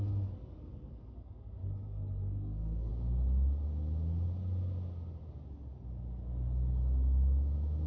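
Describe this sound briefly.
Kenworth C509 prime mover's diesel engine pulling away under a heavy oversize load.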